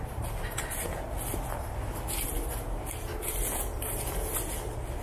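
Footsteps of a person walking along a hiking trail, irregular scuffing steps about every half second, over a low steady rumble.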